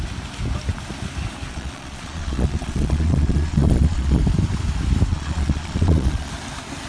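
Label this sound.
wind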